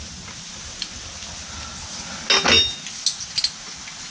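Metal clinks of exhaust header hardware being handled and fitted by hand at the engine's header flange: two sharp clinks about two and a half seconds in, then a few lighter ticks and a brief high ping.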